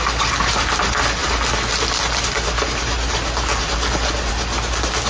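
Diamond-painting kit materials being handled: soft rustling and crinkling of a canvas and plastic packaging, with scattered small clicks.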